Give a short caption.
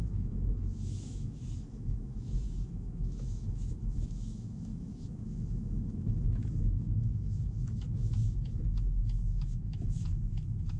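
In-cabin sound of a BMW 218i Active Tourer driving slowly in town: a steady low rumble from its 1.5-litre three-cylinder petrol engine and the tyres on the road.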